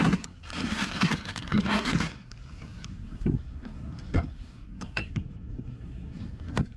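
Plastic bag of ice rustling in a plastic cooler, then the cooler lid knocking shut about four seconds in and a few sharp clicks of its latch near the end.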